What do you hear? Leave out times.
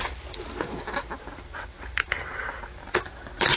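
Fingers handling a thick cardboard board-book page and its lift-flap: light scratching and scattered taps.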